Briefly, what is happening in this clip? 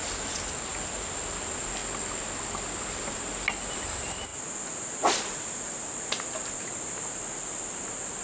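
Steady high-pitched drone of insects in the surrounding vegetation.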